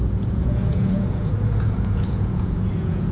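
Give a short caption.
Steady low rumble.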